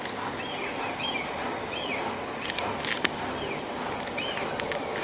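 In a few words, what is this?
bird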